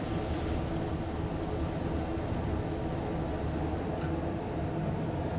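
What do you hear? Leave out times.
Pieces of flour-dredged mullet deep-frying in a wok of oil over a commercial gas range, with a steady drone from the range underneath.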